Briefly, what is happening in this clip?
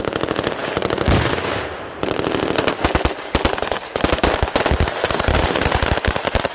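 Automatic rifle fire from Kalashnikov-type assault rifles: rapid, overlapping shots in long bursts.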